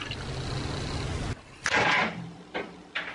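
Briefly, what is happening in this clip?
Metal spoon stirring coffee in a ceramic mug, with scattered sharp clinks and knocks of the spoon against the mug.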